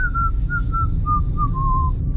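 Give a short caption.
A person whistling a tune.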